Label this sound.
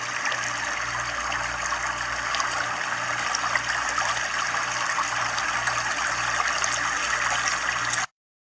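soundscape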